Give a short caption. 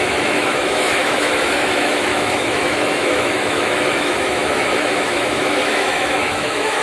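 BaBylissPRO handheld hair dryer running steadily: a constant rushing blow over a steady motor hum, swelling a little now and then as it is moved about the head.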